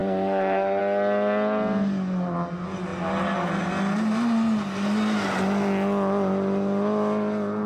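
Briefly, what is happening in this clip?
Hillclimb race cars, among them a Peugeot 206 and a Renault Clio, accelerating hard through bends one after another. Each engine note climbs through a gear and drops at the shift.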